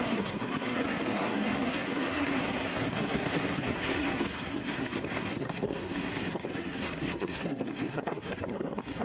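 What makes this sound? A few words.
freight train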